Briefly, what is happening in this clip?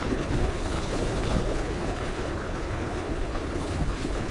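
Steady wind noise on the microphone over waves lapping against a boat hull.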